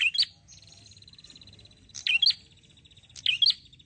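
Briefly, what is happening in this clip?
Caged prenjak calling over and over.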